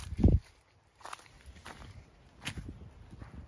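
Footsteps crunching on wood-chip mulch, a few steps spaced under a second apart. A loud low thump comes just under half a second in.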